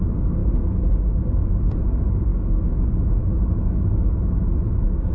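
Steady low rumble of a car's engine and tyres on the road, heard from inside the cabin while driving at highway speed.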